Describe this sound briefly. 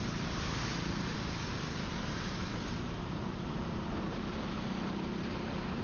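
Road traffic heard from a motorcycle riding in dense city traffic: a steady, unbroken mix of engine and traffic noise from the surrounding scooters and cars.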